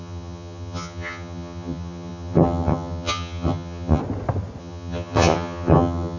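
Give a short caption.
A steel ruler and other tools being handled against a wall panel.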